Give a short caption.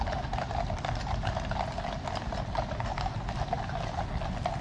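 Shod hooves of a column of mounted cavalry horses clip-clopping on a tarmac road, a continuous many-hoofed patter with no pauses, over a steady outdoor background.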